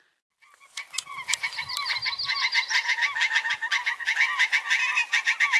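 Blue jays calling in a rapid string of short, repeated calls, several a second, starting about a second in. The pair is upset by other jays nearby.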